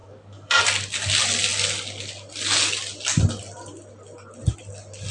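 Thin plastic piping bag crinkling in bursts as it is handled and filled with cake batter, with a couple of soft knocks about three and four seconds in.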